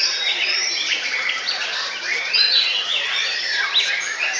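Many white-rumped shamas singing at once in a dense, unbroken chorus of overlapping whistles and chirps.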